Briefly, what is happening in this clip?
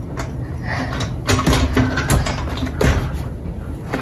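Irregular knocks and light clanks from a steel-framed home gymnastics bar as a child hangs and moves on it, with a few louder knocks among them, over a low steady hum.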